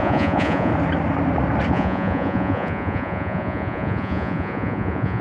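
City street traffic: a car engine running close by, fading as the car moves off, over a steady hum of traffic.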